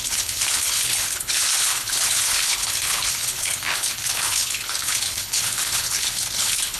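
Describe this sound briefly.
Aluminium foil crinkling and crackling as hands press and smooth it over a head.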